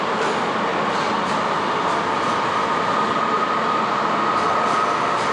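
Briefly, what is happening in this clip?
High-speed electric train sounding its horn.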